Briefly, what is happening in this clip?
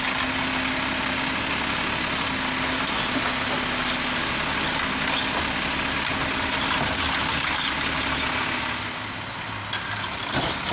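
Automated side-loader garbage truck at work: its engine and hydraulics run with a steady whine while the arm grips, lifts and dumps a recycling cart, with a few sharp clunks of the cart and arm. Air brakes hiss as the truck pulls up to the next cart.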